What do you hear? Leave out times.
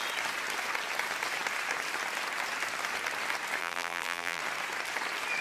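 A large crowd applauding at a steady level, with scattered shouts and cheers rising out of the clapping now and then.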